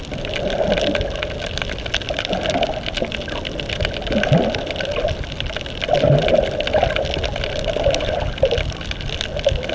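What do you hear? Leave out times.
Water heard underwater through a GoPro: muffled sloshing and swells of water movement, with a constant fine crackle of clicks.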